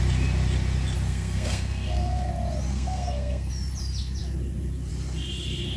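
A dove cooing twice, short and level, with a few higher bird chirps and a brief buzzy call later, over a loud low hum that slowly fades away.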